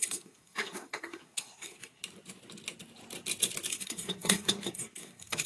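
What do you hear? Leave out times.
Irregular light clicks and taps of plastic and metal parts being handled and fitted together: the adjustable anti-kickback guard of a router table going onto its aluminium fence.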